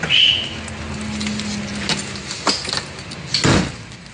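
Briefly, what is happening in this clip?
Ignition keys on a keychain jangling as they are turned and handled at the ignition switch, with the engine silent.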